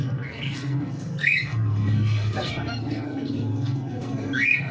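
Lovebirds giving a few short, shrill squawking chirps, each sweeping upward, over a steady low hum.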